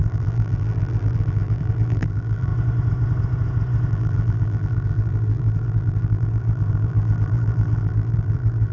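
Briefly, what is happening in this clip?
Snowmobile engine running at a steady cruising speed, a constant low drone.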